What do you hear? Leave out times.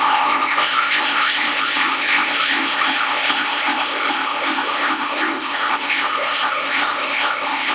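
Chicago Electric oscillating multi-tool fitted with a carbide tile and masonry blade, running steadily and grinding old mortar off the face of an antique floor tile: a constant buzz at one pitch over gritty scraping.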